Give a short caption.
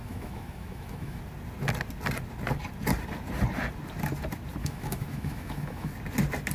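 A set of keys jangling and clicking while a key is used to slit the packing tape on a cardboard box, with irregular knocks from handling the box.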